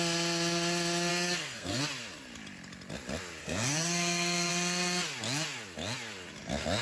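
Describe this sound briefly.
Husqvarna 350 two-stroke chainsaw cutting through a log, revved to full throttle in about six bursts with drops to idle between.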